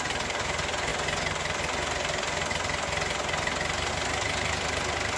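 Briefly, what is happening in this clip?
Ford 8N tractor's four-cylinder flathead engine idling steadily while its carburetor idle mixture screw is being set.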